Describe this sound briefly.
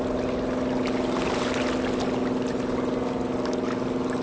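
Boat diesel engines running with a steady, several-toned hum over the wash of river water.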